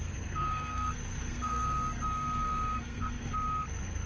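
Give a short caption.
Truck-mounted forklift's engine running with its reversing alarm beeping.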